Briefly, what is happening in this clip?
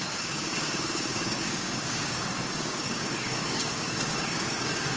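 A steady low engine hum under constant background noise.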